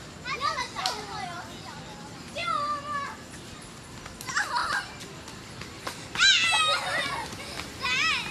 仁愛公園, Yonghe Dist., New Taipei City - Children
Children, In Park
Sony Hi-MD MZ-RH1 +Sony ECM-MS907